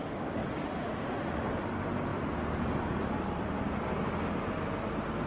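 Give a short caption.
Road traffic at a city intersection: a steady wash of car and engine noise as vehicles drive through.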